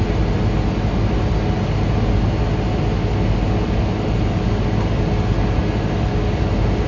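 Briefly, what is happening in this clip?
Steady hum and rushing noise of running air-conditioning plant, with a few constant low tones, as the VRF system is started by shorting the RUN pin on its control board.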